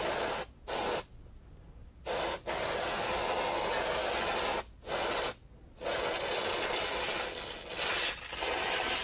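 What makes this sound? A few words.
whipped cream can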